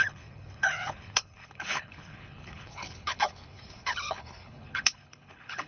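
Boston terrier whining in short, high-pitched squeaks, about four in all, over a low steady hum. Two sharp clicks, about a second and a half and five seconds in, fit the plastic buckles of the dog's life jacket snapping shut.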